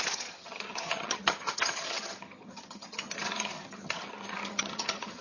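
Wooden nickels spun on a wooden tabletop: quick clicks and rattles as the discs spin, wobble down and knock into one another, over and over.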